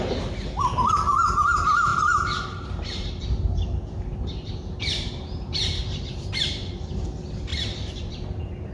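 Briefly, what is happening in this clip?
Several birds chirping in short high calls throughout.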